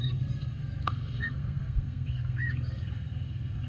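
A steady low rumble with several short, arched bird chirps scattered through it.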